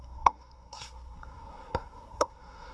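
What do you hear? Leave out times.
Estwing camper's axe chopping into a log at alternating angles to cut a V-notch, the kind of wedge cut used to fell a tree.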